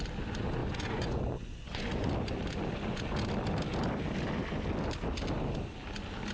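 Wind noise on the microphone over the rattle of a mountain bike rolling down a bumpy dirt trail, with frequent small knocks and clatters.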